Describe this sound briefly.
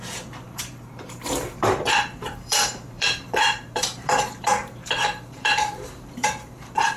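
Metal spoon knocking and scraping against a frying pan while stirring fried rice.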